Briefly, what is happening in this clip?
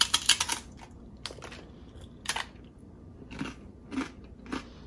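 A man biting into a crisp, spicy tortilla chip.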